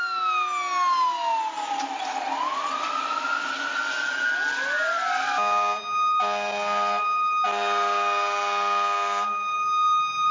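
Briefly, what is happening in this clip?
Fire truck sirens passing in a series of clips.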